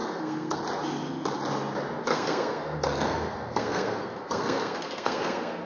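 Irregular thuds and taps, about two a second, from quick footwork on a wooden squash court floor during a movement drill.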